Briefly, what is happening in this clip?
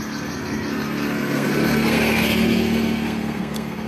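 Motorcycle passing close by.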